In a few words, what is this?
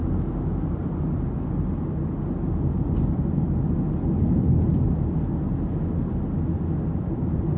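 car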